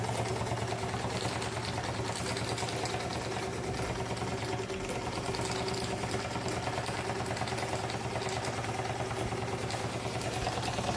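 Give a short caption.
Vintage Doll toy vertical steam engine running steadily at a fast, even beat.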